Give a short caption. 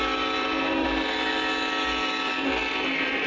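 O scale Lionel Legacy diesel locomotives' onboard sound system playing a held multi-note air horn over diesel engine and rail noise as the train passes.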